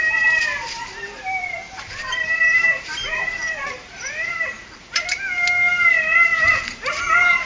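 A harnessed team of Siberian huskies and malamutes whining and yowling, several high, wavering calls overlapping throughout, stronger from about four and a half seconds in: sled dogs eager to set off.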